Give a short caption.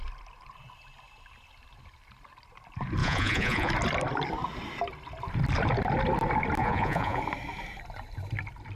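Scuba diver breathing through a regulator underwater.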